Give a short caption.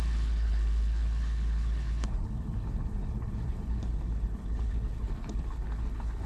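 Inside the cabin of a 2002 Porsche 911 Carrera 4 (996) driving slowly: its rear-mounted 3.6-litre flat-six runs at low revs under a steady road and tyre rumble.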